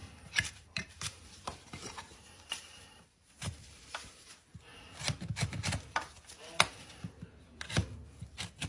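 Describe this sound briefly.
Hoof knife paring the sole and frog of a large horse hoof.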